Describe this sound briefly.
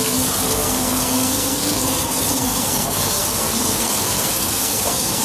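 Skewered marinated prawns sizzling steadily in oil in a shallow frying pan.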